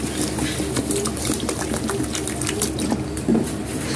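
Water poured into a steel bowl of foxtail millet (kaun rice), splashing and trickling as the water fills the bowl and covers the grain.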